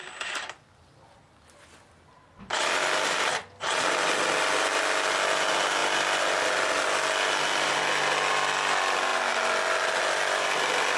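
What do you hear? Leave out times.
Makita DJR188 18V brushless reciprocating saw cutting through a log with a long wood blade.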